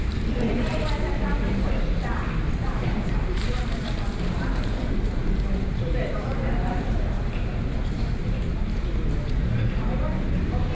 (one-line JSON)
{"title": "Hualien Station, Taiwan - The station hall at night", "date": "2014-02-24 18:40:00", "description": "The station hall at night\nPlease turn up the volume\nBinaural recordings, Zoom H4n+ Soundman OKM II", "latitude": "23.99", "longitude": "121.60", "timezone": "Asia/Taipei"}